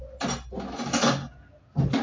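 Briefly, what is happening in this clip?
A kitchen window curtain being pulled along its rail, the hooks rattling and scraping in three short bursts with a few clicks between.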